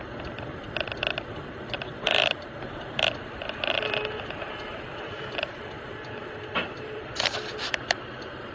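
A car driving, heard from inside the cabin: steady road and engine rumble with irregular sharp clicks and rattles.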